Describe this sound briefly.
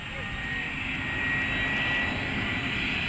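A twin-engine Airbus A320-family jet airliner on landing approach passes low overhead.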